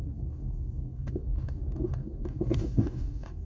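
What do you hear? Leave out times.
Vehicle on the move: a steady low rumble of engine and tyres.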